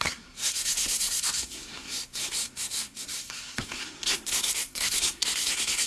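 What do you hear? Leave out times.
A nail file rasping over a gel-coated fingernail in quick back-and-forth strokes, shaping the flat nail, with a few short pauses between runs of strokes.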